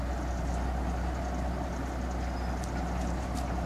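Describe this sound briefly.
Engine of a lattice-boom crawler crane running steadily, a constant low hum.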